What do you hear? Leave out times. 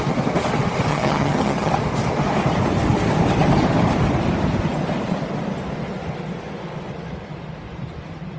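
Class 70 diesel locomotive gives a two-note horn blast.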